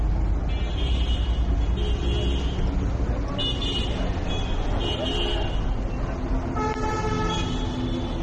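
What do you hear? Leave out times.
Street traffic with vehicle horns honking.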